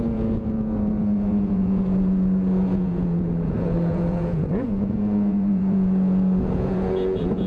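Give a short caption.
Sport motorcycle engine running steadily under way at cruising revs.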